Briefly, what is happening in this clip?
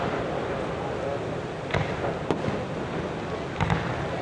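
Aerial fireworks shells bursting.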